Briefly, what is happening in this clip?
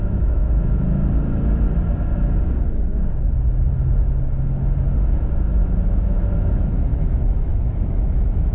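Toyota LandCruiser 70 Series' 4.5-litre turbo-diesel V8 heard from inside the cabin, pulling hard under acceleration with the pitch stepping at gear changes.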